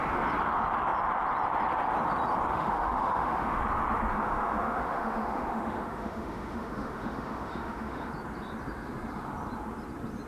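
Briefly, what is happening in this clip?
BR Standard Class 9F steam locomotive, a 2-10-0, passing with its train of coaches, heard from across open water.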